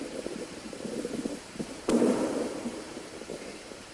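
One sharp thump about two seconds in, ringing out briefly in a large reverberant church, over a low background of shuffling and rustling.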